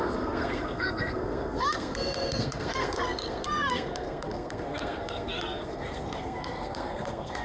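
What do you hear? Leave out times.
Youth soccer match on the field: players shouting and calling to each other over a steady low rumble of wind on the microphone.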